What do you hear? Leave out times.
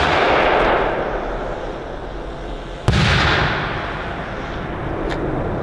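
4-inch aerial display shells being fired from mortars and bursting overhead.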